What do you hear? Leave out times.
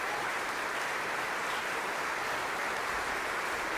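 Concert audience applauding steadily, a dense even clapping with no break.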